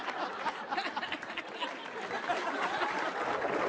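Studio audience applauding, with some laughter mixed in, steady throughout.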